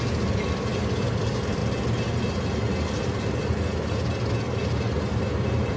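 Freight train of covered hopper cars rolling through a grade crossing: a steady low rumble, heard from inside a car's cabin.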